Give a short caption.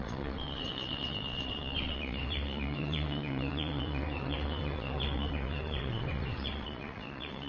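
A small songbird singing faintly: a short run of notes.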